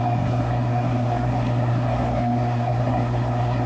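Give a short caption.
Steady electrical hum of running reef-aquarium equipment such as the return pump and powerheads, a constant low drone with a higher overtone, with a few faint tiny ticks.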